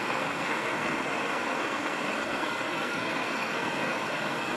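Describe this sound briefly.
Go System propane blowtorch burning with a steady hiss as its flame heats a brass pipe and end plate to melt a ring of solder.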